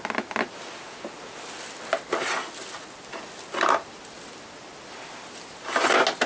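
Handling noises of craft supplies on a worktable: a few short rustles and clatters, with the loudest, a knock, near the end.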